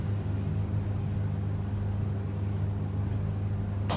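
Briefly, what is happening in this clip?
A steady low electrical-sounding hum runs under everything.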